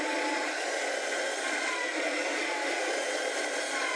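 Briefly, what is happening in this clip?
A drill press running and drilling a hole through a hex nut clamped in locking pliers.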